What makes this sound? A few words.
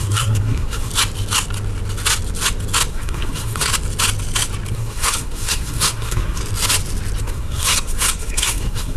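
vegetable peeler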